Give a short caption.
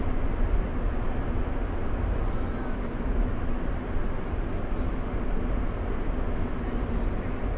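A steady, loud low rumble with a faint constant hum running under it and no distinct events.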